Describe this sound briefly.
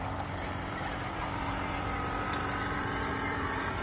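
Radio-controlled toy construction machines running.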